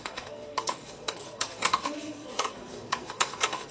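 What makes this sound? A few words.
blender jar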